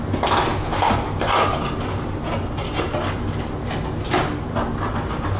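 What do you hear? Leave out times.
Small cardboard trading-card boxes being handled on a table: irregular taps, knocks and scrapes as they are picked up, moved and set down, over a faint steady hum.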